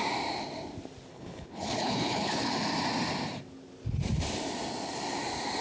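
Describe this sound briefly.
A woman breathing deeply and audibly.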